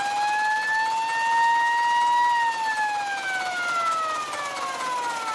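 Roof-mounted siren of a 1957 Csepel D352 fire engine sounding one long wail. Its pitch climbs, peaks about two seconds in, then slides back down as the siren winds down.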